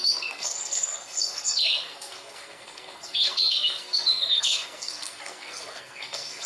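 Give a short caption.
A tledekan songbird singing in lively bursts of rapid, varied high chirps and twitters.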